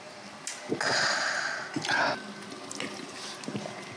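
A person's loud, breathy exhale after knocking back a shot of liquor, fading over most of a second, followed shortly by a brief voiced 'ah'. A light click, like a glass set on the table, comes just before.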